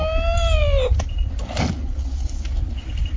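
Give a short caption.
Young goat bleating.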